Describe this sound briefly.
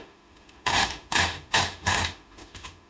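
Olympia SM2 manual portable typewriter being typed on: runs of rapid key strikes and typebar clacks, broken by short pauses.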